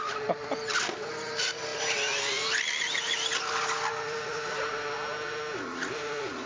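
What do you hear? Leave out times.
Radio-controlled cars running on pavement: their motors give a steady high whine that rises and falls in pitch as they speed up and slow down.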